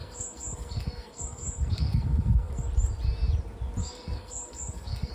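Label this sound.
bird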